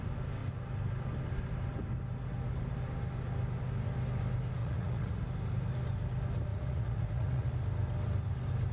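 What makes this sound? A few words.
diesel locomotive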